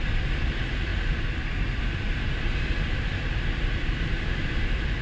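Air rushing over a glider's canopy and fuselage in unpowered gliding flight: a steady hiss with a low rumble beneath.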